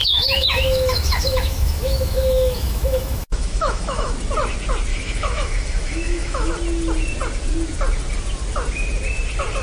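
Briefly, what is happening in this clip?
Outdoor ambience of birds chirping and calling over a steady low rumble.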